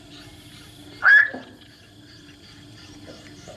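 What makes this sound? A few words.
night heron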